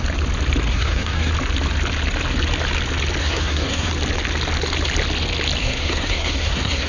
sonntag nachmittags am wasser - brunnen - spielgelände. kinder und erwachsene, dichtes treiben.
soundmap nrw: social ambiences, art places and topographic field recordings